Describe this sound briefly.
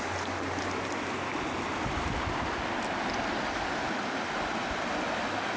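Shallow rocky stream running over stones, a steady rushing of water.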